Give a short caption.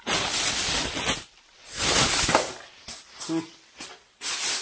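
Plastic wrapping and bubble wrap rustling and crinkling as packaging is handled, in irregular bursts with sharp clicks and crackles.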